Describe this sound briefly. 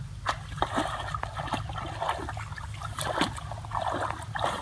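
Hands sloshing and splashing in shallow muddy water among grass, feeling for fish, with small irregular splashes and trickles.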